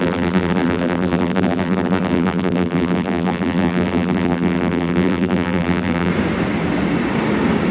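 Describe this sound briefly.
Carriages of a steam-hauled train rolling past on the rails with a steady rumble.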